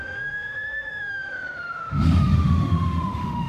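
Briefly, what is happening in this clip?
A siren wails in slow up-and-down sweeps.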